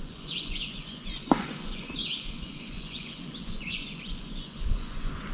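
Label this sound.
fishing cast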